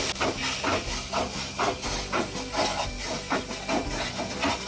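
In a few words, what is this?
spatula stirring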